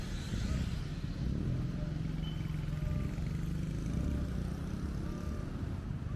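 Street traffic: motorcycle and car engines running steadily.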